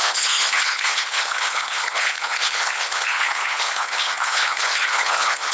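A roomful of people applauding, a dense, steady clapping of many hands.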